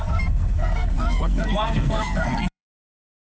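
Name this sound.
geese and shotguns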